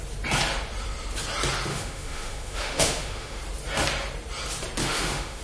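A man breathing hard and gasping with each rep of burpees, under heavy exertion. His hands and feet thud on the gym floor as he drops down and jumps back up.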